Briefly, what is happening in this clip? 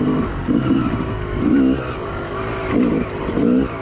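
Dirt bike engine revving up and down under a working throttle.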